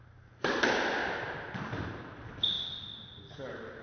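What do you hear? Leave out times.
Squash rally: the hard rubber ball smacked by racquets and hitting the walls and floor, sharp impacts at irregular intervals, each echoing around the enclosed court.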